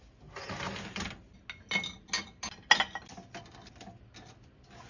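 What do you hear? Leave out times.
Kitchen clatter: dishes and cutlery clinking and knocking.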